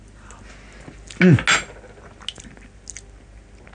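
A short 'mm' from a man, followed almost at once by a single sharp clink of a metal bar spoon against a glass champagne flute, then a few faint light clicks.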